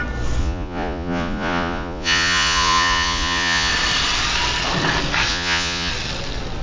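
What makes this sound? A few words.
frying pan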